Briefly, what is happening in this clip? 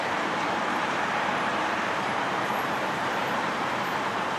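Steady outdoor din of distant vehicle traffic, with a faint low engine hum coming and going.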